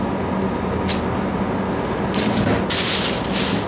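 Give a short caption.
Kitchen work in a ramen shop.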